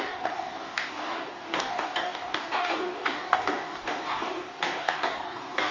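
Table tennis balls clicking rapidly as a DIY ball-throwing robot sends them over: light, sharp taps of the celluloid balls bouncing on the table and being struck with a bat, several a second and unevenly spaced.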